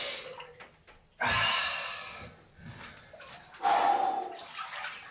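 Water sloshing and splashing in a bathtub full of ice water as a person lowers himself in, in three surges that each fade away.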